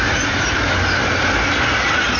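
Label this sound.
train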